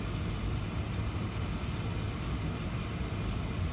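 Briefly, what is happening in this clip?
Cabin noise of a Boeing 747-400 taxiing: its Pratt & Whitney PW4056 turbofans running at low taxi power, heard from a window seat over the wing as a steady low hum and rumble.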